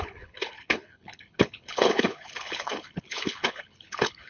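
Spade digging into waterlogged mud: a string of irregular wet slaps, squelches and splashes as the blade cuts and lifts heavy clods and boots shift in the mud.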